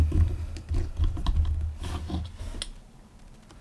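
Small plastic bottles and a dropper cap handled on a wooden tabletop: a quick run of clicks, taps and low bumps as the dropper is put back into the ink bottle and the bottles are set down and picked up, dying away about three seconds in.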